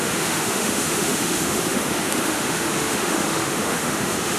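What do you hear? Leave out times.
Small waterfall cascading over rocks.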